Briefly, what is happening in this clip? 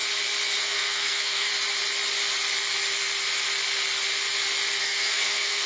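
Belt grinder running with a steel push-dagger blade pressed against the belt in a bevel jig, grinding steadily: a continuous hiss of abrasive on steel over the machine's steady tone, which shifts slightly a couple of times as the pressure on the blade changes.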